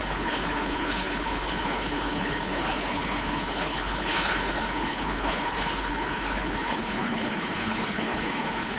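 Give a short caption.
Industrial bakery machinery running: a steady mechanical hum with a faint whine, broken by several sharp metallic clanks and rattles.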